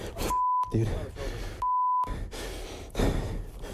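Two censor bleeps, each a steady 1 kHz tone about half a second long, about half a second and two seconds in, blanking words of a man's angry outburst; bursts of his voice and a rushing noise fill the rest.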